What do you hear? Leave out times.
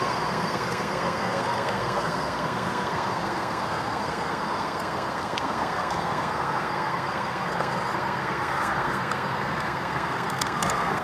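Class 390 Pendolino electric train in the station: a steady electrical hum over rail noise.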